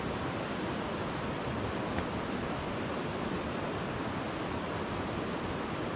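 A small mountain river rushing steadily: an even, unchanging wash of running-water noise.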